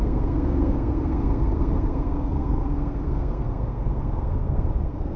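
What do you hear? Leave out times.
Royal Enfield motorcycle engine running steadily under load as the bike climbs a rough hill road, with wind rushing past.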